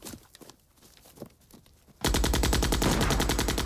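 Long burst of rapid automatic gunfire, about a dozen shots a second, starting about two seconds in after a quieter stretch of a few faint knocks.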